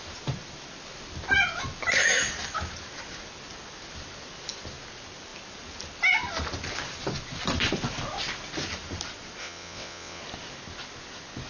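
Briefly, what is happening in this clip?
A cat and a small dog play-fighting: several short, bending cries.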